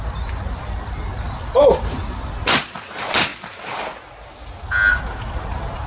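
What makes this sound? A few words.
shotgun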